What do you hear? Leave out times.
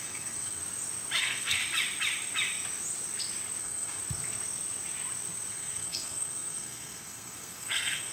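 Amazon rainforest ambience.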